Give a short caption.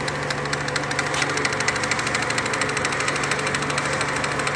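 Homemade pulse motor running: a magnet-fitted fidget-spinner rotor spins fast while a homemade mechanical reed switch clicks rapidly as it pulses the coil, making a steady, fast clicking buzz over a low hum.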